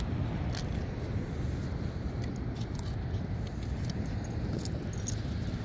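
Light, scattered metallic jingling of a dog's collar and leash hardware over a steady low background rumble.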